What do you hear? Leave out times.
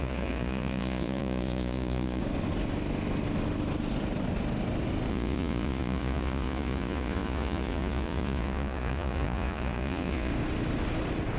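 Go-kart engine running hard on track, its note rising and falling as the revs change, over a dense rush of noise.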